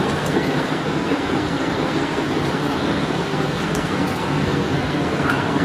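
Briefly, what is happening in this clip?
Steady, even background noise of the kind a fan or air conditioner gives.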